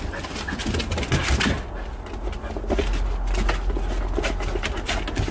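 Light taps, clicks and scuffs of dogs' paws and feet moving about on a wooden deck, with one sharper knock about one and a half seconds in.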